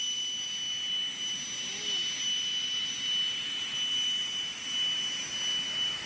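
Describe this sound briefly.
Fouga Magister's twin Turbomeca Marboré turbojets running with a steady high whine.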